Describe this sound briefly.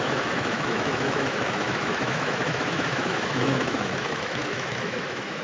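HO-gauge model train with blue passenger coaches running past on the layout track.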